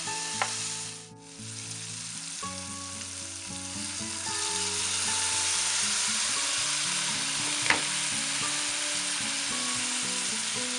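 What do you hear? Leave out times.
Biltong and diced green peppers sizzling as they fry in a pan while being stirred, with a few sharp clicks of the utensil against the pan.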